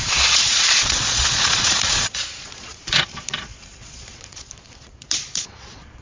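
Beef burger patty sizzling on a hot stone slab as a cheese slice is laid on. The sizzle cuts off about one and a half seconds in, followed by a few short clicks and taps as the burger is stacked with lettuce, tomato and sauce.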